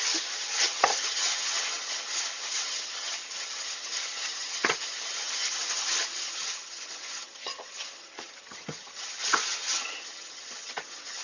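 Thin plastic bags crinkling and rustling as pieces of salted pork fat are packed into them, with a few light knocks.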